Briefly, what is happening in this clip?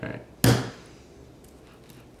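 Kitchen knife chopping through rabbit leg bone onto a plastic cutting board.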